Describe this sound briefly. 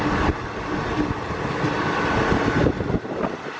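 Passenger train running at speed: a steady rumble of wheels and coaches on the rails, with wind buffeting the microphone.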